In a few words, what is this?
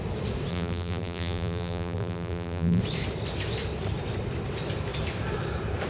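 bird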